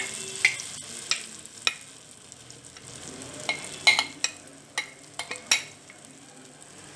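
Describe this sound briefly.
Chana dal paste hitting hot mustard oil in a kadai.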